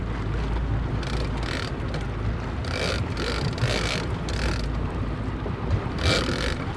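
A boat at sea: a steady low engine hum under wind buffeting the microphone, with several short hissing bursts.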